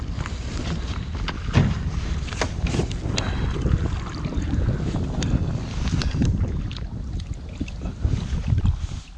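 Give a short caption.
Wind buffeting the microphone in a steady low rumble.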